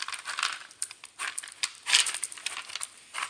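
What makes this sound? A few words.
dog kibble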